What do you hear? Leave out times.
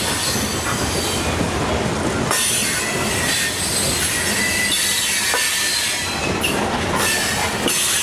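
Coal train's freight cars rolling past close by: steel wheels squealing in thin, wavering high tones, with scattered sharp clicks over the rail joints on top of a steady rumble.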